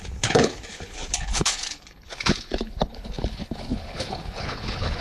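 Pelleted cattle feed rattling and pattering as it is scooped from a sack with a steel bowl and poured into plastic tubs, with clinks of the bowl against the tubs.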